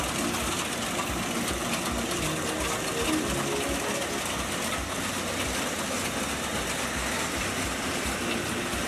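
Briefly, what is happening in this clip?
Yanmar YH700 crawler rice combine harvester running steadily as it works through the paddy: the diesel engine and harvesting machinery make a continuous mechanical din.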